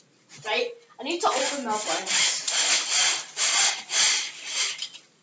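Vertical window blinds being pulled open by hand: the slats slide and rub against each other in several rasping strokes, starting about half a second in.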